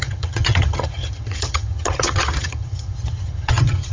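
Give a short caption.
A knife cutting and tearing open a glued plastic blister package, with the plastic crinkling and scratching and a few dull handling thumps.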